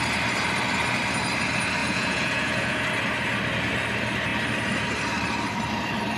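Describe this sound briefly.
GAM crawler-track combine harvester running steadily, a dense mechanical noise of engine and machinery at an even level.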